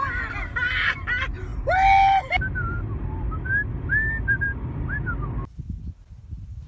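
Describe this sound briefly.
A man whistling a tune in short rising notes over the steady low road noise of a moving car heard from inside the cabin.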